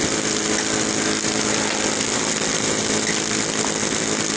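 Lutz Hielscher miniature live steam engine running steadily, a continuous hiss of steam with a steady hum from the engine and its belt-driven dynamo.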